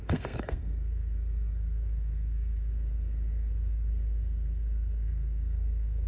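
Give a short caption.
Toyota 2L-TE 2.4-litre four-cylinder turbo-diesel idling steadily, with a few light clicks.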